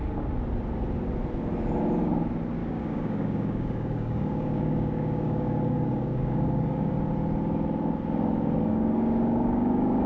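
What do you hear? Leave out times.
Car engine pulling hard through the gears.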